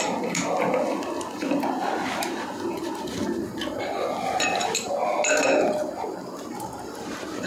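An adjustable wrench clinking and scraping against the metal offset legs of a wall mixer as they are turned in the wall's pipe outlets. A few sharp clinks are spread out, the loudest about five and a half seconds in.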